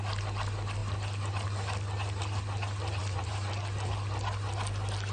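Silicone whisk stirring a thickening strawberry gelatin and starch filling in a metal pot: a soft, steady scraping and sloshing. A constant low hum runs underneath.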